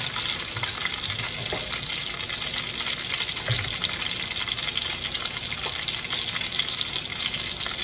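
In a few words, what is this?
water tap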